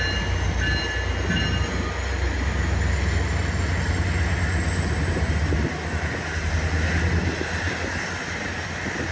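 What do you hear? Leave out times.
MARC bilevel commuter coaches rolling past close by: a steady low rumble of steel wheels on the rails.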